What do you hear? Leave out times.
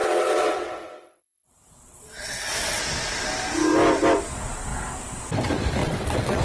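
Vintage steam whistle sounded in two long blasts, a chord of several tones that fades out.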